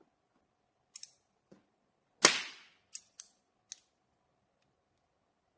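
Magnetic rod segments and 17 mm steel balls clicking together as the structure is handled and built up: a handful of sharp metallic clicks, the loudest a snap about two and a half seconds in that rings briefly.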